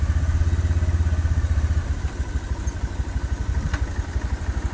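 Motorcycle engine running steadily at low speed, a faint, even low putter.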